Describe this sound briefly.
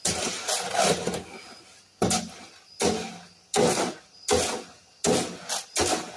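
A hammer striking nails into wooden shed framing.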